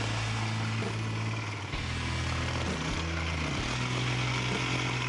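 Quad bike (ATV) engine running under throttle, heard from a camera on the riding quad. The throttle lifts briefly about one and a half seconds in, then the revs climb again, with further changes in engine note near the end.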